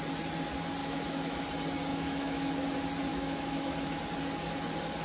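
Mori Seiki ZT 1000Y CNC lathe running with a steady hum, and an added servo tone as the turret is jogged along its axis with the handwheel. The tone stops about four seconds in.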